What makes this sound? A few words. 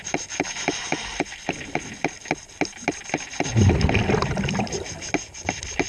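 scouring pad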